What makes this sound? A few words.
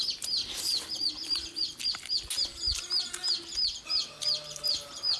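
bird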